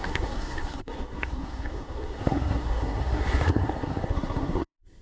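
Royal Enfield Himalayan 411 cc single-cylinder engine running under way, its firing pulses mixed with wind and wet-road noise. It cuts off abruptly near the end.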